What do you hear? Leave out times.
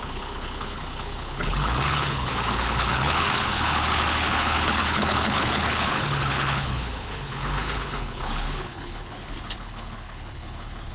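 Tractor engine running steadily while a tractor-mounted BEMA 25 rotary sweeper's bristle brush spins against the ground.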